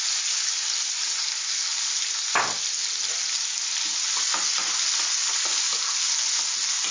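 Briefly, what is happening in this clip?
Chopped onion sizzling steadily in hot oil in a nonstick wok, with a wooden spoon scraping and tapping as it is stirred.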